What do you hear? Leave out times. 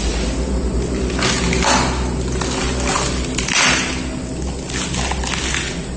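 Close-miked eating and handling sounds: a thin plastic drinking cup and the paper food wrapping crinkling as they are handled.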